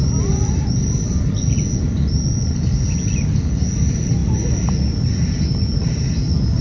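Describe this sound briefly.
Tropical outdoor ambience.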